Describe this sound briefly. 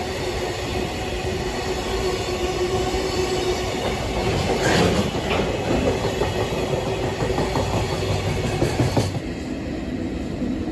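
Freight train of Koki container flatcars passing close by: wheels rumbling and clacking over rail joints.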